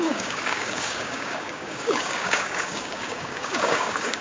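Hands splashing and scooping in a shallow, muddy water-filled hole, with a few sharp splashes, over the steady rush of a flowing river.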